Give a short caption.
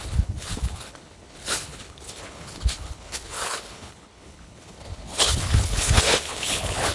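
Footsteps crunching through dry fallen leaves on a stone path, a person walking along with a golden retriever.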